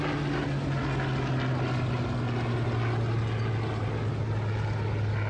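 Rolls-Royce Merlin piston aero-engine drone of a propeller warbird flying past, loud and steady, its pitch sliding slowly downward as it passes.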